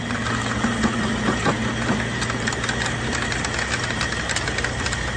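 Small engine running steadily as a train of miniature ride-on freight wagons rolls by, with a few knocks early and light, regular clicking of wheels on the rails.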